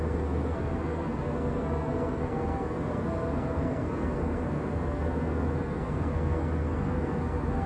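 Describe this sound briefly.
Steady in-flight cabin noise of an Airbus A321-211 jet airliner heard from a passenger seat: the even rush of engines and airflow, with a low hum and a faint steady tone above it.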